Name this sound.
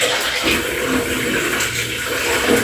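water tap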